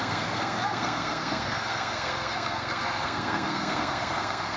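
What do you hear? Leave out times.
Engine of a small aquatic weed harvester boat running steadily at constant speed.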